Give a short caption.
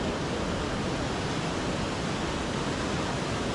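Ocean surf.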